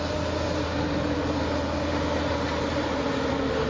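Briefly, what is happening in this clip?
A Caterpillar 320C hydraulic excavator working: its diesel engine runs steadily under load, its pitch rising and falling as the hydraulics work.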